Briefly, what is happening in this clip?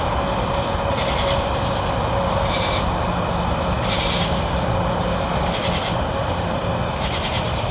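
Night chorus of crickets and other insects: a steady high trill.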